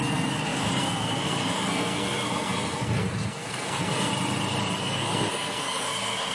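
Small motorcycle engine of a tricycle (motorcycle with sidecar) running steadily under way, heard from inside the sidecar with road noise. The engine note eases off briefly about two and a half seconds in, then picks up again.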